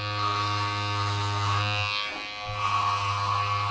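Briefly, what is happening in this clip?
Hand-held electric rug carving clipper buzzing steadily as it trims and sculpts the tufted yarn pile.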